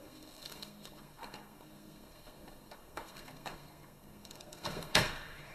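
Small plastic clicks and knocks from a Toyota Tacoma tail light housing being handled while a tight bulb socket is worked loose, with one louder knock about four and a half seconds in. A low steady hum runs underneath.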